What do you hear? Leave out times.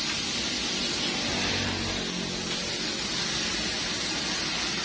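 Battered chicken deep-frying in a wok of hot oil, the oil sizzling and bubbling steadily.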